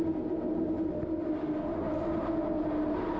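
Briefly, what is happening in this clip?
Interior of a Detroit People Mover car, an automated train driven by a linear induction motor, running along its elevated guideway: a steady rumble of rolling noise with a held hum.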